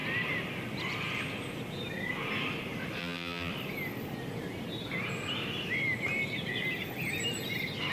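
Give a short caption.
Outdoor ambience of many birds chirping and calling over one another.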